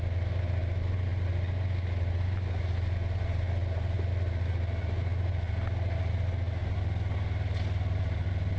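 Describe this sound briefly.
Polaris Ranger XP900 utility vehicle's twin-cylinder engine running under way, a loud, steady low drone that holds even, without revving up or down.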